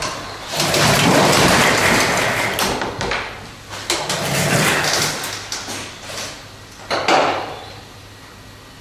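Six-wheeled Remotec bomb-disposal robot manoeuvring against a concrete step: its drive running and rubber wheels scrubbing, in several swells, the loudest from about a half to two and a half seconds in and a short sharp one near the end.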